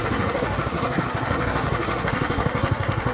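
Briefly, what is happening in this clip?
Single-cylinder overhead-valve Honda GX420-clone engine in a golf cart idling steadily around 1200 rpm, low because its governor is bypassed, shortly after a cold start.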